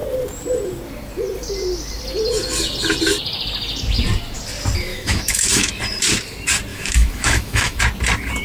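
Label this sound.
handling noise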